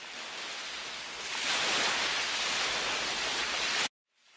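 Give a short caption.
Wind rushing over the camera microphone with the wash of choppy water, rising and falling in gusts.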